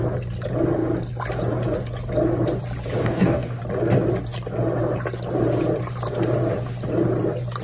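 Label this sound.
washing machine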